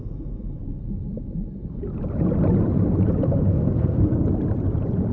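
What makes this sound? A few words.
drone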